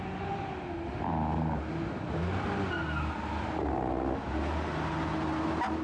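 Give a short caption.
Heavy truck's diesel engine running, its pitch rising and falling as it pulls and changes speed.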